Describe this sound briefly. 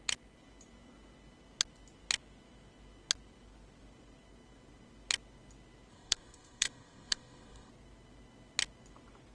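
Computer mouse buttons clicking: about fifteen single sharp clicks at an uneven pace, some in quick pairs, over a steady faint hum.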